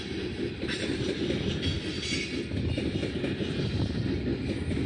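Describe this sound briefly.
Freight train of coal gondola cars rolling past: a steady low rumble of steel wheels on rail, with intermittent high screeching from the wheels.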